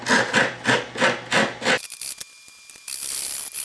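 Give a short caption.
A wood chisel paring and scraping pine.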